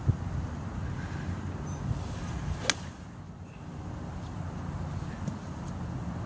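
A golf club swung and striking a ball off grass turf: one sharp crack about two and a half seconds in, over a steady low background rumble.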